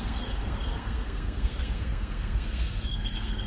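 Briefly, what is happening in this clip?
Street traffic: a steady low rumble and hum of idling and passing vehicle engines, including a minibus.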